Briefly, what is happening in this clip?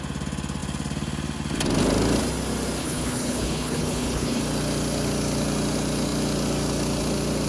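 Gasoline engine of a Woodland Mills portable bandsaw sawmill running steadily.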